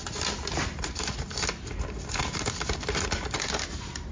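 Paper seasoning packet crinkling and rustling as it is shaken and tapped empty, a rapid run of small clicks.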